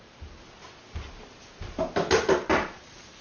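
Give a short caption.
Wooden kitchen cabinet doors being opened and shut.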